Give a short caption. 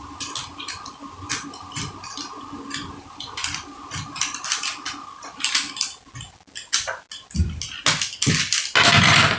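Plastic K'nex rods and connectors clicking and rattling as the model is handled and pieces are snapped together.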